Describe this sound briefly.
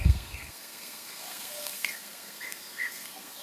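Cattle mooing.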